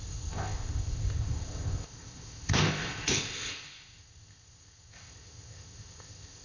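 Two sharp metal clanks about half a second apart, from a steel wrench being handled on the workbench while the valve clearances on a twin-cam cylinder head are checked, after a low rumble in the first two seconds.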